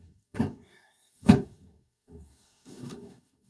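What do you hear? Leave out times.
About ten irregularly spaced knocks and thunks.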